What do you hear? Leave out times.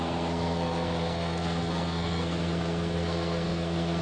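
Steady drone of a Cessna's piston engine and propeller heard inside the cabin.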